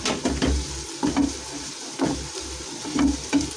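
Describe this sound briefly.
Peas, onion, ginger and green chillies sizzling in hot oil in a nonstick frying pan while a wooden spatula stirs them, with a steady hiss and repeated short scrapes and knocks of the spatula against the pan.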